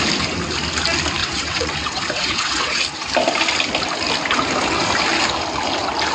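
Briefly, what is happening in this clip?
A stream of water from a pipe pours steadily into a plastic bucket and splashes as a rooster is washed in it by hand.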